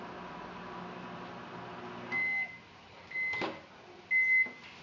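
General Electric microwave oven running with a steady hum that cuts off about two and a half seconds in as its timer runs out, followed by three short high end-of-cycle beeps about a second apart. A clunk sounds between the second and third beeps.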